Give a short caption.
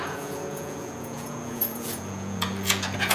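Keys rattling and the lock and lever handle of a steel security grille door clicking as it is unlocked and opened, a string of sharp metallic clicks.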